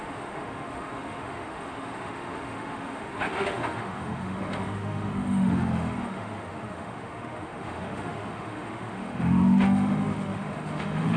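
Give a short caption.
Diesel engine of a Komatsu PC120-5 hydraulic excavator running steadily, labouring in repeated surges under hydraulic load as it works. A few sharp clanks come through during the surges.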